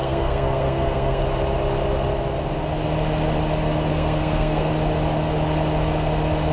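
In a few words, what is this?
outboard motor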